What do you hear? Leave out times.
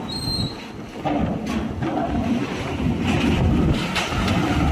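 Heavy trucks climbing a steel ferry loading ramp: deep diesel engine rumble with repeated clanks and metallic rattling as the wheels roll over the ramp's steel plates and joints.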